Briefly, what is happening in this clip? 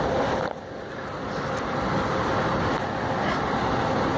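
Busy city street traffic.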